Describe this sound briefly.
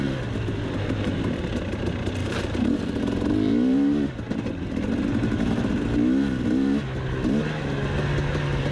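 KTM 250 XC two-stroke dirt bike engine being ridden on a trail, the revs climbing and falling again and again as the throttle is worked.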